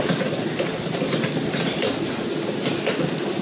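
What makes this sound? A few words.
clicks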